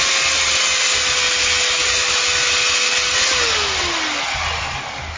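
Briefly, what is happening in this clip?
Angle grinder with a cut-off disc cutting through steel rebar: a loud, steady motor whine over harsh grinding noise.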